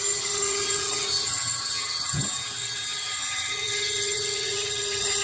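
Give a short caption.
Dremel rotary tool with a cutoff wheel spinning up and cutting a screwdriver slot into a Chicago screw.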